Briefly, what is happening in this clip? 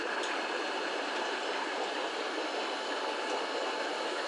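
Steady rushing hiss of aquarium water circulation from the tank's filter, even and unbroken.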